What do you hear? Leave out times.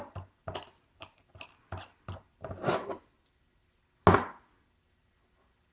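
Close handling noise as a hand turns a plastic N scale locomotive shell: a run of irregular clicks and taps.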